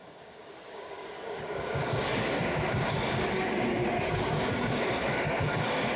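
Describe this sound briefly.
Electric multiple unit approaching and running past at speed, growing to a loud rush with rapid rhythmic clatter of wheels over the rails.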